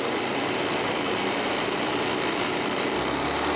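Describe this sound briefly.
Electric sewing machine running fast, stitching freehand embroidery into cloth stretched in a hoop.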